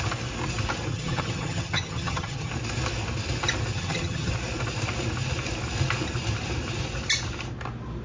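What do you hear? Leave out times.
Hand-crank spiralizer cutting yellow squash into thick spirals: irregular clicks and ticks of the crank and blade as the squash is shaved and ribbons drop onto the counter.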